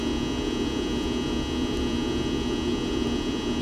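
Steady background hum with a faint hiss, unchanging throughout, with no other sound standing out.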